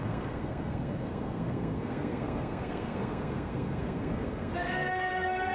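Murmur of a large crowd in an echoing hall. About four seconds in, a loud, steady held note with many overtones starts and carries on.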